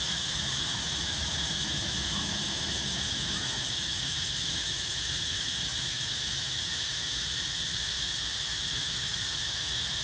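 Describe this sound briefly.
Steady, high-pitched chorus of insects that drones without a break, over a low rumble.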